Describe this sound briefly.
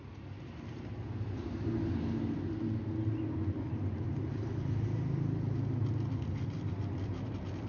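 Motor vehicle engine running nearby, a low rumble that swells and fades slowly.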